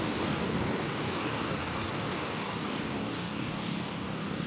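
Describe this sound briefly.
Motorboat engine running steadily under a rush of water and wind.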